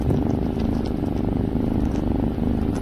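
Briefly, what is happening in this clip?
Domestic cat purring steadily and continuously.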